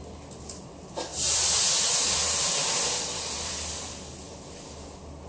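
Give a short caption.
A few short crackles of papery garlic skin being peeled with long fingernails.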